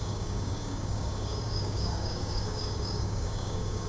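High, rapid chirping like an insect's, in short runs of about four to five pulses a second, with one brief brighter chirp near the end, over a low steady hum.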